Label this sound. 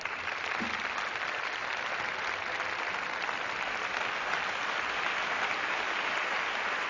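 applause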